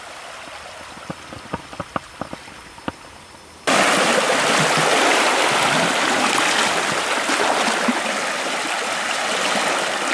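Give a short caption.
Sea water lapping quietly with a few small clicks.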